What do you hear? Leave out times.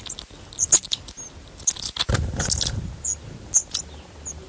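Black redstarts at the nest: many short, sharp, high chirps repeated irregularly.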